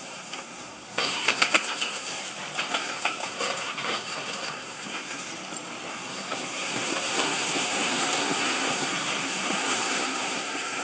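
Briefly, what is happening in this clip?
Long-reach demolition excavator working on a concrete building, its diesel engine running under irregular load surges.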